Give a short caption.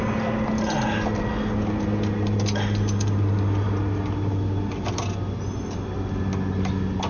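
A few scattered metal clinks and rattles as a steel hitch shank and its locking pin are handled in a truck's receiver, over a steady low hum.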